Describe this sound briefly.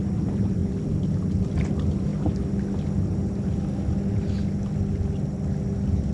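Steady low rumble with a faint, even hum over it and a few small ticks.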